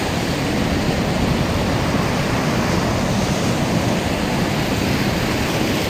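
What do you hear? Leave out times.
Ocean surf breaking and washing over rocks in a steady, continuous rush, with wind on the microphone.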